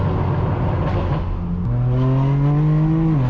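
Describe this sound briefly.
BMW M4 F82's twin-turbo straight-six through a straight-piped AWE Track exhaust, accelerating hard through the gears. The engine note climbs and drops at each upshift, about six shifts in two main runs.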